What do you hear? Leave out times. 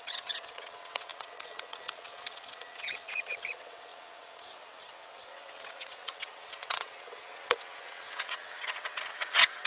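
Hand-tool work on a temporary power pole's electrical panel: scattered sharp clicks and metal taps, thin with no low end.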